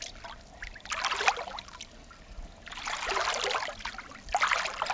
Sound effects > Natural elements and explosions
Light Splashing Waves
Some light splashing of water I recorded at a swimming pool in Italy in the summer of 2024. Recorded on a Zoom H4n Pro Black, slightly edited in Reaper, mostly cutting out some not so usable parts.
Swimming, Waves, Water, pool, Splash